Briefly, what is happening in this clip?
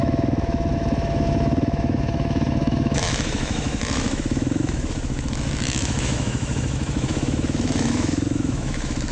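KTM EXC-F four-stroke single-cylinder dirt bike engine running as it is ridden.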